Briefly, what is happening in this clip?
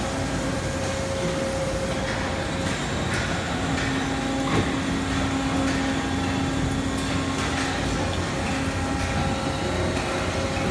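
Steady industrial machinery hum with several constant low tones.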